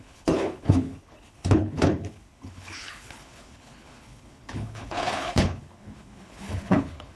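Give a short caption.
Irregular knocks and clacks of a toddler handling plastic jars and lids and opening and shutting the doors of a wooden cabinet, some strikes in quick clusters.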